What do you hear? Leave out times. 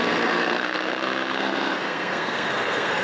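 Radio-controlled scale trucks and construction machines running.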